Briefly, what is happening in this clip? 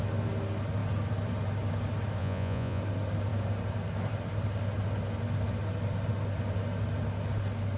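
Chicken and sauce sizzling in a nonstick wok over a steady low hum.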